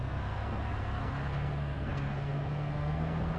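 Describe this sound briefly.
Can-Am Maverick side-by-side running with a steady low engine drone, heard from inside its open cab.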